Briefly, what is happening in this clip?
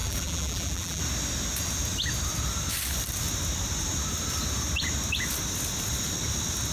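Forest ambience: a steady high insect drone, with short thin bird chirps scattered through and a few sharp taps or rustles.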